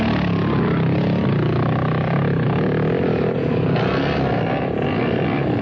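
Motocross motorcycle engines running hard and revving unevenly as several bikes race past.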